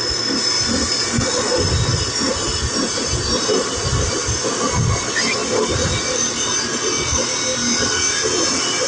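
A steady buzz with a faint high hiss, and low, irregular rumbles underneath.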